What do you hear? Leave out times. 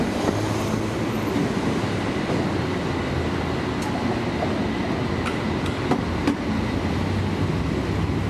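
Steady rumble and clatter of a cable-car line: the haul cable running in its slot under the street and cars driving across the rails.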